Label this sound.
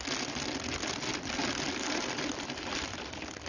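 vehicle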